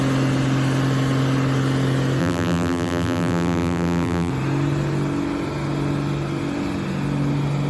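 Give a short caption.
Hino J08C inline-six diesel engine of a 1996 Hino Ranger water tank truck running.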